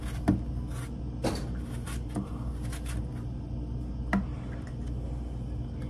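An apple being peeled by hand with a large kitchen knife: faint cutting and scraping of the skin, with a few small sharp clicks spread through, over a steady low hum.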